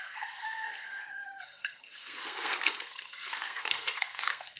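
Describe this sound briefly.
Roosters crowing several times in the background, mixed with rustling and clattering of plastic sacks and wood scraps being rummaged through by hand. A faint steady hum runs underneath.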